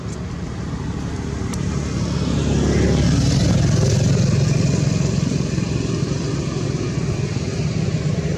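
Motor vehicle passing on a nearby road: a steady low engine rumble that swells about three seconds in and stays up.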